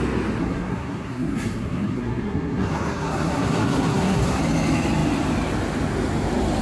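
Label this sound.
truck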